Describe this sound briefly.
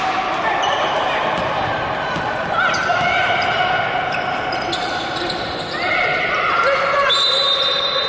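Basketball being dribbled on a hardwood court, with players' and coaches' voices in a large, near-empty arena.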